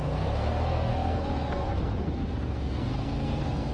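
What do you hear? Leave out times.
Off-road vehicle engine running under way close to the microphone, its pitch rising and falling repeatedly as the throttle opens and closes.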